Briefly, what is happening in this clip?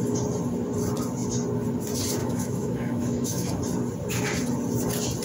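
Sleeved trading cards sliding against each other as they are flipped through one at a time.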